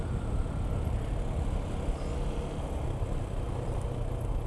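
Motorcycle under way at about 40 km/h: a steady rumble of wind over the microphone with the engine running underneath.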